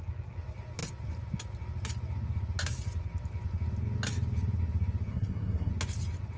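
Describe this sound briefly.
Someone eating noodles with a fork from a metal tray: about six sharp clicks and taps of the fork against the tray while eating, over a steady low hum.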